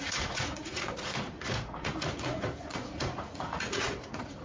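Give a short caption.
Irregular clicks, knocks and clatter of a laser printer's sheet-metal frame and plastic parts being handled as the power supply assembly is aligned and pushed into its seat.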